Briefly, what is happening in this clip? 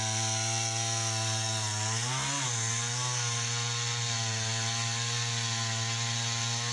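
Husqvarna 395XP two-stroke chainsaw with a 4-foot bar, mounted in an Alaskan chainsaw mill, running at full throttle while ripping a log lengthwise into a slab.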